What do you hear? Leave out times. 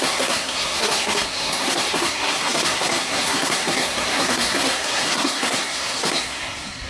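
Freight train of container wagons passing at speed over jointed rail.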